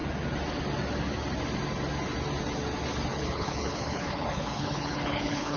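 Automatic case-packing machine running, its conveyor belts and drives giving a steady mechanical noise with a low hum.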